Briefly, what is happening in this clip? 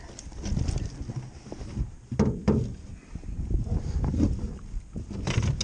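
Landing net holding a freshly caught lake trout being hauled into a boat: irregular knocks, rustling and scrapes of the net and fish against the boat, over a low rumble of handling noise on the microphone.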